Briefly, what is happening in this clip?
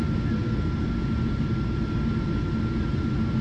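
Steady cabin noise inside a Boeing 777-200ER beside the wing during descent: a low rumble of its Rolls-Royce Trent 892 engines and airflow, with a thin steady high whine over it, unchanging throughout.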